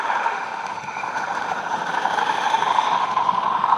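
Class 37 diesel engine sound from a DCC sound decoder, played through twin 20x20 mm megabass speakers in a Bachmann OO gauge model locomotive. It runs steadily and grows a little louder as the model passes, with light ticks from the wheels on the track.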